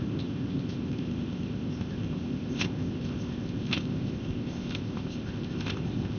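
Green rubber squish ball squeezed and kneaded in the hands close to the microphone, giving a few sharp squelching clicks about a second apart in the second half, over a steady low hum.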